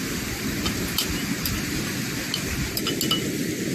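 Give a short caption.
Metal fork and spoons clinking against porcelain plates and bowls while food is served: about eight sharp, irregular clinks.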